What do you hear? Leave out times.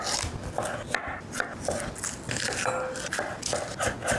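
Chef's knife chopping vegetables on a wooden cutting board.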